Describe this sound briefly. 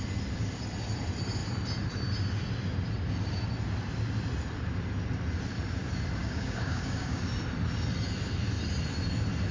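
Freight cars of an intermodal train rolling past, a steady loud rumble of steel wheels on rail, with high wheel squeals coming and going.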